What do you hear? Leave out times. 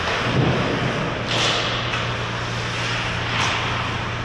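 Ice hockey play: skate blades scraping the ice and sticks clacking.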